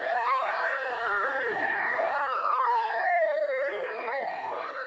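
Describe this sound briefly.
Many police car sirens wailing at once, out of step with each other, so their rising and falling pitches overlap in a continuous tangle.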